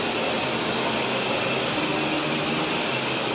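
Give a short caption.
Steady mechanical hum and rush of air, the room tone of an indoor shop, with a faint low steady hum running under it.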